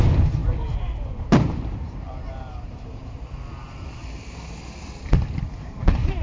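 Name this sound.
fireworks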